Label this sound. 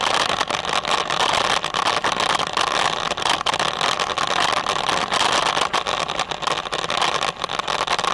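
bicycle tyres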